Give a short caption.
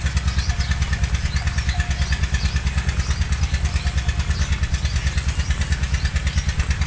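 Mother cat purring steadily close up, a fast, even, low rumble.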